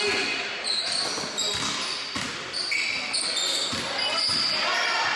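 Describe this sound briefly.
A basketball bouncing on a hardwood gym floor as players dribble up the court during live play, with many short sharp bounces throughout. Voices of spectators and players call out under it, and the sound echoes in the gymnasium.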